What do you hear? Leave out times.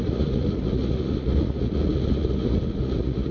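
Steady wind rushing over the microphone of a camera mounted on a moving motorcycle, with the motorcycle's engine and road noise underneath.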